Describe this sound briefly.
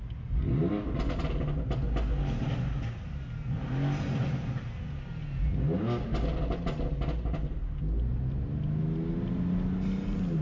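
Tuned BMW F80 M3's twin-turbo straight-six and exhaust under repeated hard acceleration, the revs climbing and dropping again and again through gear changes.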